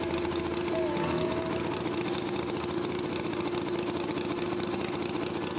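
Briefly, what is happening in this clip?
Harley-Davidson motorcycle engine idling steadily.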